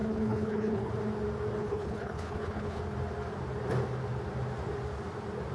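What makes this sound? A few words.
machine hum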